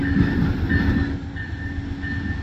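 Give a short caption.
Amtrak GE Genesis P42DC diesel locomotive and its passenger cars rolling past at low speed.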